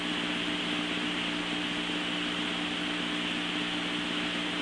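Steady hiss of radio static with a faint low hum beneath it, on an FDNY dispatch radio recording between transmissions.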